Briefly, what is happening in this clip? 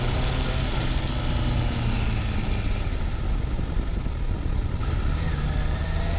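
Motorcycle engine running while riding.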